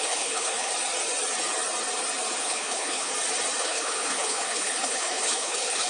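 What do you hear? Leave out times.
PowerTec TR-901 hair dryer running steadily on test after its damaged power cord was repaired.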